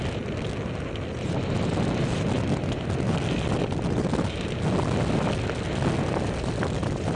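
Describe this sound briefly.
Wind buffeting the microphone and the wheels of a Blokart land yacht rolling over firm sand while it sails at speed.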